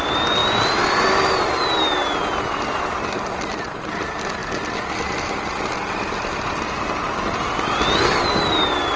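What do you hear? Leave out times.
Axial SCX10 Deadbolt RC crawler's electric motor and gear train whining steadily as it crawls along.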